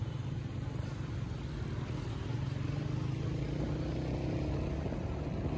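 Busy road traffic: buses, auto-rickshaws and motorcycles running with a steady low engine hum. About halfway through, a nearby engine rises slowly in pitch as it speeds up.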